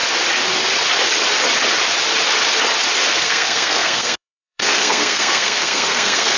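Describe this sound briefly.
Heavy rain pouring down in a severe thunderstorm, a dense, even hiss of falling water, with a faint steady tone held underneath.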